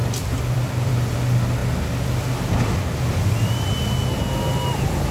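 Racing jet boat's engine running hard as it drives up through whitewater rapids, a steady low drone over the rush of the water, fading out at the very end.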